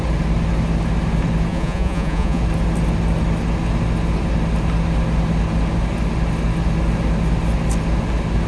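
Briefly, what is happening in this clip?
Steady low mechanical hum over a constant rumble, holding one pitch throughout, with a few faint ticks.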